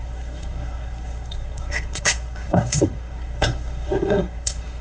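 Scattered small clicks and taps of eating at the table, from mouth sounds and chopsticks touching dishes, the sharpest a little under three seconds in.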